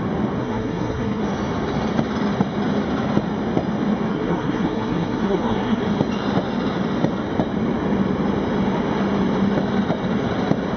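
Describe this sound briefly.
A Dutch NS locomotive-hauled passenger train rolls slowly past on curving track.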